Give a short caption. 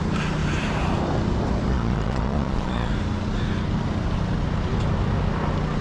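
Urban outdoor ambience under a steady low engine hum.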